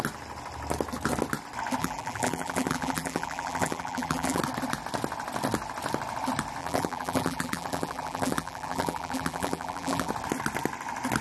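Miniature model petrol engine running, firing as sharp, unevenly spaced knocks a few times a second over a steady hum.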